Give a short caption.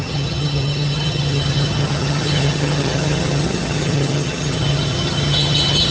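Steady low rumble of road traffic.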